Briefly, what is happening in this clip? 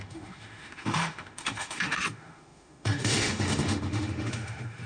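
Clicks, knocks and clatter of a Ryobi 18-volt cordless circular saw being taken apart by hand.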